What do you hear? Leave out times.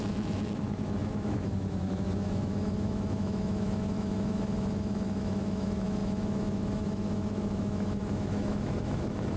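Motors and propellers of a small camera-carrying drone, heard from its onboard camera: a loud, steady hum made of several tones that drift slightly in pitch now and then.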